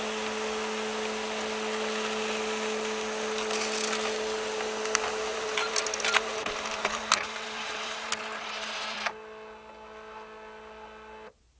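A machine's steady hum with a low, even tone, broken by scattered sharp clicks in the middle. The hum drops away about nine seconds in and cuts out almost entirely shortly before the end.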